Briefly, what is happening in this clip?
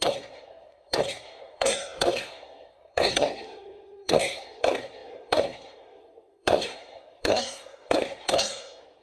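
9mm pistols (a Glock 17 and a Smith & Wesson M&P9) firing about two dozen shots in quick, uneven strings, often two or three close together, each shot ringing out and echoing. A steady low ring runs underneath.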